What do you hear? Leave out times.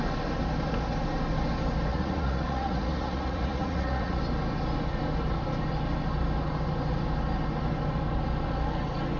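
Tour bus engine running steadily.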